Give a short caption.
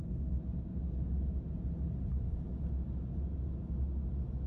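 Steady low rumble of a car cruising on a highway, heard from inside the cabin.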